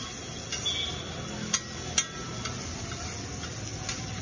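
Metal spatula scraping and clacking against a large flat iron tawa as spiced vegetables are stirred in oil, giving a few irregular sharp clicks over a steady low hum.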